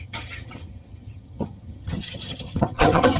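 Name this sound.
car repair work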